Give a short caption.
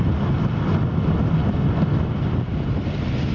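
Old Malaxa diesel railcar running steadily at speed: engine drone and wheel rumble with wind rushing past an open window.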